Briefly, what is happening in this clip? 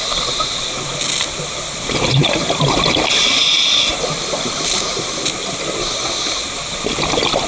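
Scuba diver breathing through a regulator underwater.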